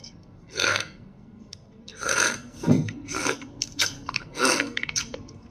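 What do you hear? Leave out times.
Ladle scooping and sloshing through a glass bowl of creamy fruit cocktail with ice and jelly cubes: several short wet splashes and pours as the liquid runs back off the ladle, with a few light clicks of ice and ladle between them.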